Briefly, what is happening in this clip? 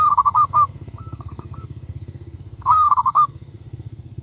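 Zebra dove (merbok) cooing.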